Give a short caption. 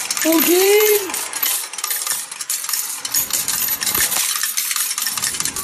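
Arcade token-changer machine paying out about forty tokens into its metal cup.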